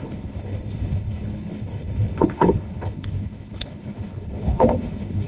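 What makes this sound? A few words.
fishing reel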